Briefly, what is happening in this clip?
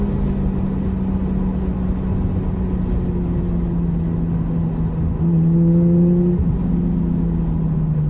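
Mazda RX-8's twin-rotor rotary engine heard from inside the cabin while driving.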